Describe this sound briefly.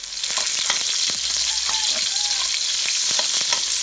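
Garlic and sliced onions sizzling in hot oil in a metal wok, with a metal spatula clicking and scraping against the wok as they are stirred.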